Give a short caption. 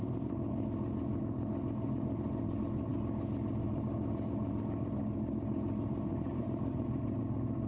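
Lake cruise boat's engine running steadily, heard on board: an even drone with a low hum and several steady tones that hold throughout.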